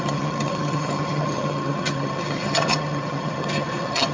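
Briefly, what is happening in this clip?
A chef's knife chopping parsley on a plastic cutting board.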